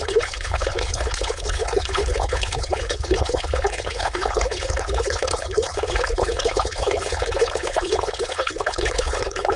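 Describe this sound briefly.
Water falling into a stone water basin (sugwak), splashing and trickling without a break. A few brief low rumbles come through, the loudest a little past the two-thirds mark.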